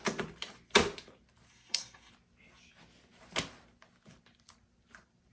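Hands slapping and pressing homemade slime flat against a tabletop: a quick run of sticky slaps, then single slaps about a second apart, and a few faint ticks near the end.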